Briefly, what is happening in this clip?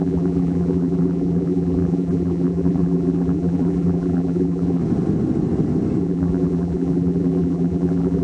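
Cabin noise of a Boeing 737-400 taxiing on its CFM56 engines at low thrust: a steady, loud rumble and hum that holds even throughout, heard from inside the cabin over the wing.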